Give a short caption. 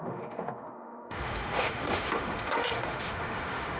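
Car door handle and latch being worked, a series of clicks and thumps heard muffled from inside the cabin.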